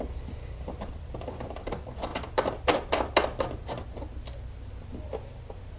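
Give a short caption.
Light clicks and taps of metal parts as a small screwdriver lines up the bolt holes of a hood strut bracket. The clicks are scattered.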